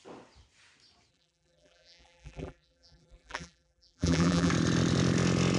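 Hitachi CG33 brush cutter's 33 cc two-stroke engine coming in suddenly about four seconds in and running loud and steady, after a few faint knocks.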